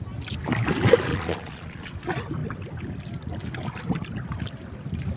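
Small bangka boat under way: a steady low rumble of the boat running, with water rushing and splashing along the hull, louder for a moment about a second in.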